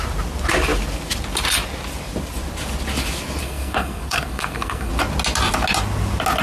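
Scattered small plastic clicks and taps as a screwdriver and gloved fingers work at the fuel injector connector clips on a BMW M52TU engine's wiring harness. The clips are old and never removed, so they are stiff and slow to release.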